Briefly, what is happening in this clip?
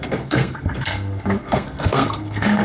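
Spring clamps being unclipped from an aluminum soft-plastic bait mold: a string of irregular plastic-and-metal clacks and knocks.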